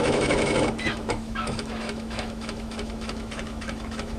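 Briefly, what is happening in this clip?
Industrial sewing machine stitching a seam at a fast steady run.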